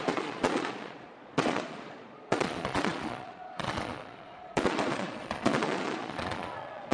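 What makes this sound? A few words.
fireworks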